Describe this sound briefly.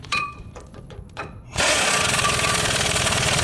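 A ball-peen hammer taps the steel wheel-bearing dust cap onto the hub, about a dozen quick metallic taps. A few scattered metal clinks follow.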